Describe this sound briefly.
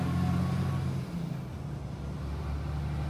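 DAF XF 530's Paccar MX-13 six-cylinder diesel engine pulling under load.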